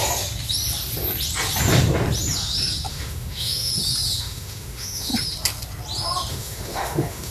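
Infant long-tailed macaque giving a run of thin, high-pitched squeaks, two or three a second, each rising and then falling, with a short pause partway through. A brief soft scuffle comes about two seconds in.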